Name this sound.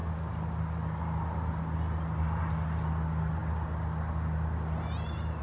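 insect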